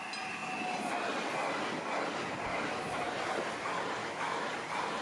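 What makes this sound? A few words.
level crossing bell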